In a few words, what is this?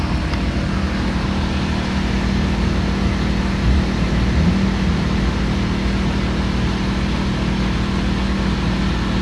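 engine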